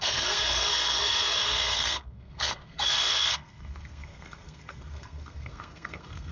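Cordless electric ratchet spinning a 16 mm bolt, whirring in a run of about two seconds, then a brief blip and a second short run, with a steady high whine. A few light metallic clicks follow.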